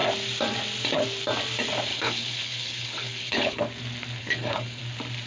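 Sliced onions sizzling in hot oil in a wok, stirred with a metal spatula that scrapes and clacks against the pan in irregular strokes.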